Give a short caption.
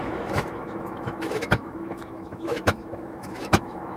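Metal ladle and teaspoon clinking and scraping against an aluminium pot, a plastic funnel and glass jars while hot strawberry jam is spooned into the jars. Scattered sharp clicks and knocks.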